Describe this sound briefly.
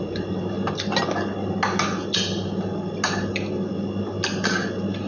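A person eating sour mango slices: chewing, with about nine light, sharp clicks of a spoon against a bowl and plate, over a steady low hum.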